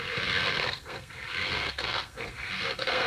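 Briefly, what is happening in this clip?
Dry Argo corn starch being chewed.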